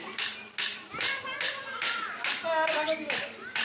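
Sharp knocks of a tool on brick, evenly spaced at about two or three a second, from bricklaying work, with voices talking in the background.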